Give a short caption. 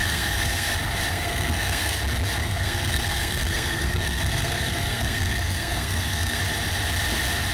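Motorcycle riding at speed on a gravel road, heard from a helmet camera: a steady engine drone buried in heavy wind rush on the microphone.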